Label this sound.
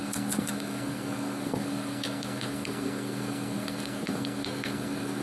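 kitten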